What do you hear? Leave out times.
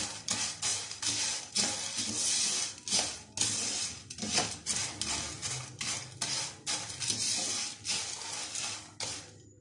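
Wooden spatula stirring and scraping crushed instant noodles around a nonstick frying pan as they toast in a little oil, in quick repeated strokes with the dry noodle pieces rustling against the pan.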